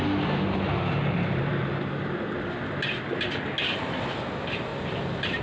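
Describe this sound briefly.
Metal spatula scraping and clanking against a steel wok as fried rice is stir-fried, in quick irregular strikes.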